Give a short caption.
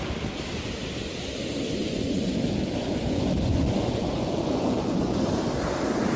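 Ocean surf breaking on a sandy beach.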